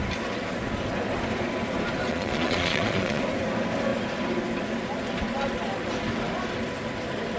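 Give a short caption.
Steel roller coaster train running along its track, a steady rolling rumble with rattles, over background voices.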